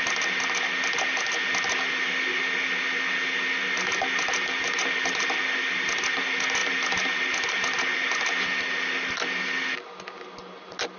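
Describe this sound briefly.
Small metallic clicks and clinks as nickel strips and lithium cells are handled and fitted together, with a few sharper single clicks.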